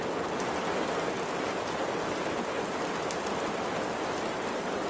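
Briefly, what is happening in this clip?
Steady spring rain: an even hiss of many drops.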